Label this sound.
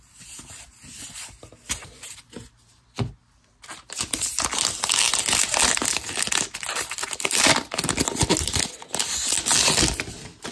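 card pack wrapper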